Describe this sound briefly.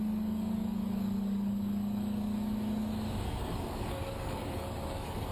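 Race car engine running hard, heard from inside the cockpit.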